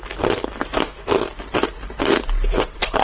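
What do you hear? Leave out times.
A person biting and chewing clear hard ice, close to the microphone: a continuous run of sharp cracks and crunches as the ice breaks between the teeth.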